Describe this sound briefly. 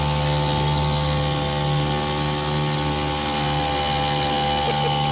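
Mercury 3.9 hp two-stroke outboard motor running steadily under way, a constant engine drone, with water splashing along the jon boat's hull.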